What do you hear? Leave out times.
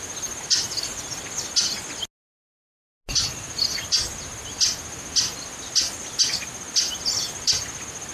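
Female chestnut-capped blackbird calling.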